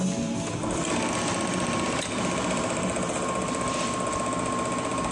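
Chinon Dual 8 8mm film projector running, its film-transport mechanism giving a fast, even ticking whir. A click comes about a second in and a sharper one about two seconds in.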